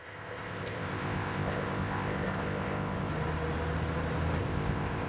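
City street ambience fading in after a moment of near silence: steady traffic noise with a vehicle's low engine hum that drops away near the end.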